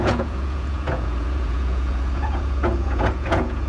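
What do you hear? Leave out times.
Case hydraulic excavator digging rocky soil: a steady low diesel engine drone.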